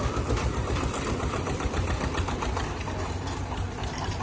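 Heavy machinery engine running steadily with a low hum, with a fast, irregular clatter of knocks over it.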